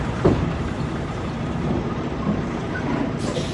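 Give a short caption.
Heavy truck idling steadily.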